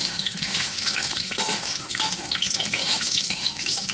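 Whole cardamom and cinnamon sizzling and crackling in hot oil in a metal karahi, while a metal spatula stirs and scrapes across the pan.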